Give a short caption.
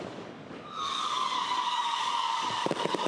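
Aerial fireworks show.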